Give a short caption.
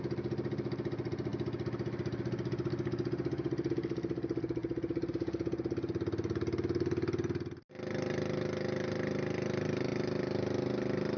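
Engine of a small motorized outrigger fishing boat (bangka) running steadily at an even pitch as the boat travels.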